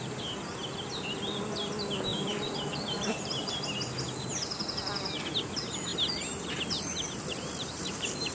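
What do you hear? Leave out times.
Summer garden ambience: small birds chirping in many short, quick notes over a steady insect buzz.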